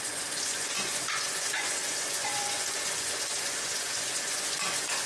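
Julienned carrots, green peppers and onions sizzling steadily in hot oil in a frying pan, with a few sharp clicks, about a second in and again near the end.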